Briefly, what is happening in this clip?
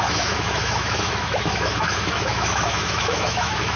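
Steady trickle of water running from a small rock waterfall and fountain jet into a garden fish pond.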